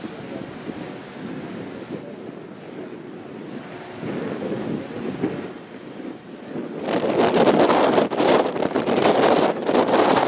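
Wind buffeting the microphone on a ferry's open deck over a steady rush of wind and sea. About seven seconds in the wind turns much louder and rougher, in ragged gusts.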